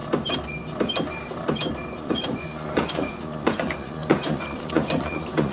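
Coin-operated mechanical horse ride rocking, its mechanism squeaking and knocking in a steady repeating rhythm.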